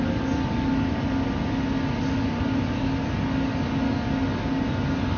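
Steady hum and rumble of a metro train heard from inside the carriage: a constant low drone with a fainter, higher steady tone over it.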